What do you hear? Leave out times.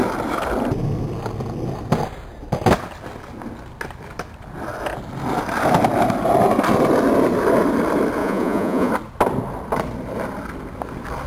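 Skateboard wheels rolling over rough asphalt, the noise swelling and fading as the rider pushes and coasts. Sharp clacks of the board hitting the pavement come several times.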